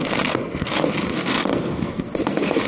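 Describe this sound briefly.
Aerial fireworks display.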